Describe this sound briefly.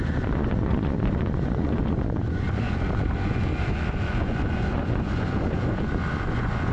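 1982 Yamaha XS400 Maxim's air-cooled parallel-twin engine running steadily with the bike under way at road speed, mixed with heavy wind rush on the microphone.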